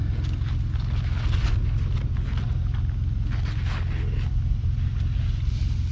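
Large squash leaves rustling and crackling in short, irregular bursts as they are pushed aside and handled by hand. A steady low rumble runs underneath.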